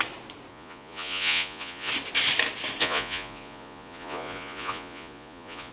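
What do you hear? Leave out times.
Small hand tools and the parts of an opened tablet being handled: light clicks and taps.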